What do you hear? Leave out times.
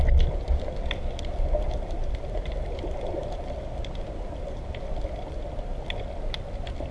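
Muffled underwater sound recorded from a camera below the surface: a steady dull wash of water with scattered faint clicks.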